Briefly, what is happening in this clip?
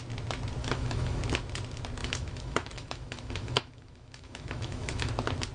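Wood fire burning in a fireplace: split logs crackling and popping.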